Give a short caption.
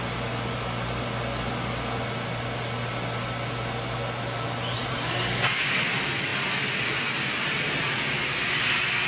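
Thermwood five-axis CNC router machinery running.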